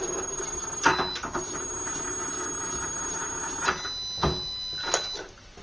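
Metal tools and parts being handled at a milling-machine vise: a few sharp clinks and knocks, the loudest about five and a half seconds in, over a steady low hum that fades out about halfway.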